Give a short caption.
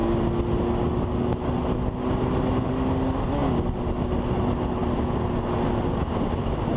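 Honda motorcycle cruising at road speed, heavy wind rush over a helmet-mounted microphone mixed with the engine's steady hum.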